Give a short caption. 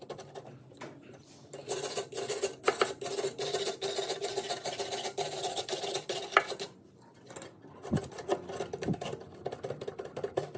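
Rusty metal parts of a comb-binding machine clicking, rattling and scraping as its bar of comb fingers is worked by hand and pulled loose from the frame. The scraping comes in several stretches.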